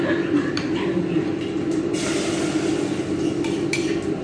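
A bowl and utensils clinking and knocking as cooking ingredients are handled, with a brief hiss about two seconds in, all over a steady low hum.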